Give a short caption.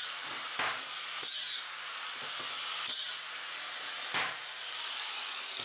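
Angle grinder with a 36-grit 3M Cubitron fibre disc running and grinding the surface of a steel bar clean. Its steady high whine runs throughout while the disc bites into the metal in repeated strokes.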